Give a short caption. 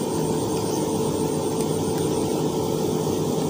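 Steady rain falling on the surface of a reservoir, a soft even hiss, with a steady hum underneath.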